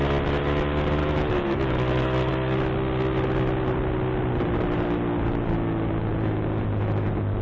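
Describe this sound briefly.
Yamaha Vixion R's single-cylinder engine through a Pro Liner TR1 full-system aftermarket exhaust, heard while riding.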